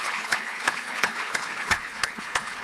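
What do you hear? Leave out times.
Audience applause in a hall: many people clapping.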